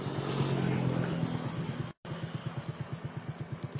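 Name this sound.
engine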